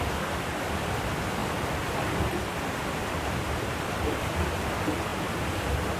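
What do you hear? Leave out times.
Waterfall: falling water making a steady, even rush that does not change.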